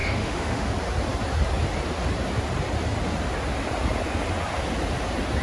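Steady seaside wind and surf noise, with wind buffeting the microphone in a low, uneven rumble under the hiss of the waves.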